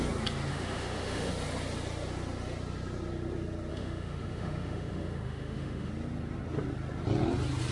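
Can-Am Outlander 850 ATV's V-twin engine running steadily on the trail, then revving up and down about six and a half seconds in. A single sharp knock comes just before the end.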